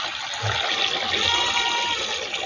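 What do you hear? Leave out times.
Freshly squeezed lemon juice pouring in a steady stream from an aluminium pot into a plastic bucket, splashing into the liquid below.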